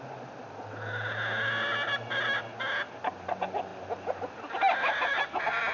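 Backyard chickens clucking and calling: two drawn-out calls, about half a second in and again about four and a half seconds in, with a run of short clucks between.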